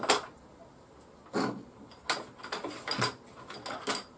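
Rummaging in a plastic storage drawer unit: a string of separate light clicks and knocks as drawers and small plastic boxes are handled.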